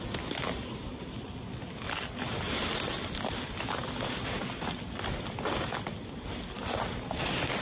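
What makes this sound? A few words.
footsteps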